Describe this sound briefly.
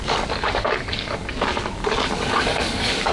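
Wet mouth noises of a man working a sip of whisky around his mouth.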